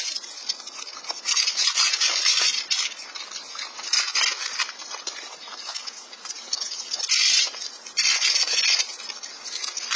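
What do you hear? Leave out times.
Raccoons eating dry cat kibble from a steel bowl.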